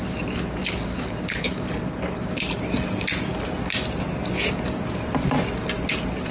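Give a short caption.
Close-miked chewing and mouth sounds of a man eating salted egg shrimp and rice: many short, wet clicks and smacks at an irregular pace.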